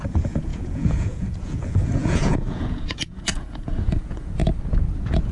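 Wind rumbling on the camera's microphone on an open boat, with a few sharp clicks and knocks about three seconds in.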